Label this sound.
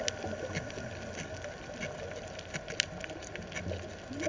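scuba bubbles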